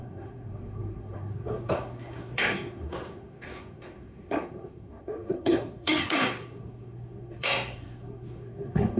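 Sharp clicks and knocks at irregular intervals, about ten in all. The loudest is a close pair about six seconds in.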